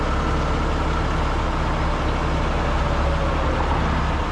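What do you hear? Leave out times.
Heavy diesel truck engine running steadily.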